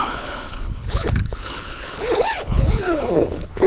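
A zip being pulled open on a fishing rod bag, with rustling as the gear is handled. From about a second in come several short, rising-and-falling calls.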